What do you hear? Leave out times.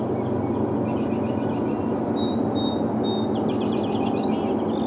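Distant, steady rumble of the diesel locomotives leading an approaching freight train, slowly growing louder. Songbirds chirp and trill over it.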